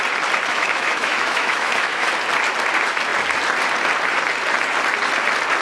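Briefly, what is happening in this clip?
Audience applauding steadily: many people clapping at once in a room.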